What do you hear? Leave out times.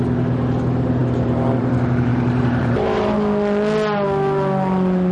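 Aerobatic propeller plane's engine droning as it flies past.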